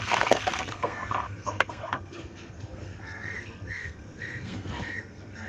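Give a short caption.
Hands squeezing and crumbling lumps of gritty red dirt in a bucket of muddy water: splashing and sloshing mixed with dense gritty crackling as the wet clumps break apart.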